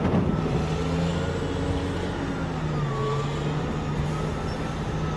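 Caterpillar 990 wheel loader's diesel engine running steadily while it loads a dump truck, with a faint wavering whine above the engine note.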